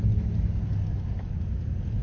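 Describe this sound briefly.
V8 engine of a four-wheel-drive vehicle pulling steadily up a gravel road, heard from inside the cab as a steady low drone.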